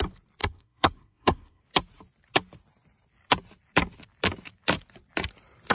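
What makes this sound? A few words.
chopping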